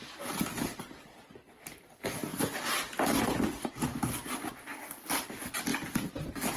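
Hands pulling and tearing at a taped cardboard shipping box: packing tape ripping and cardboard flaps scraping and flexing in uneven bursts, with a sharp snap a little over four and a half seconds in.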